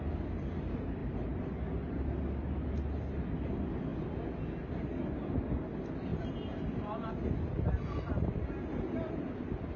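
Steady low rumble of city street traffic, with people's voices talking in the background from about six and a half to eight and a half seconds in.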